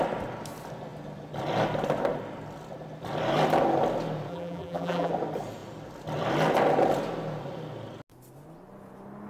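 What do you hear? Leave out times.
2024 Porsche Cayenne S's 4.0-litre twin-turbo V8 accelerating hard, the engine note surging and climbing with revs and gearshifts.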